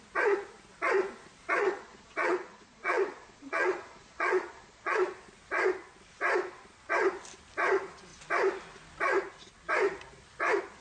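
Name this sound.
dog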